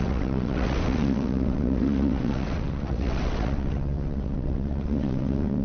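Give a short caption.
Jet ski engine running steadily under way, with water repeatedly slapping and spraying against the hull over the chop and wind buffeting the microphone.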